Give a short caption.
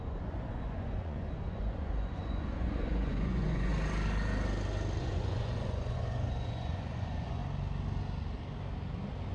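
Street traffic: a steady rumble of engines and tyres.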